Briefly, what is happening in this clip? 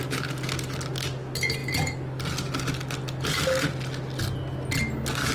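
Ice cubes dropped by hand one at a time into a glass pitcher of sharbat, clinking against the glass and each other; several of the clinks leave a short, high ring.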